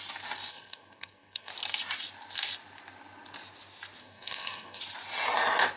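Origami paper being folded and creased by hand: rustling and crinkling as the edge is brought to the centre and fingers slide along to press the fold flat. A few short sharp ticks come through, the loudest about five and a half seconds in.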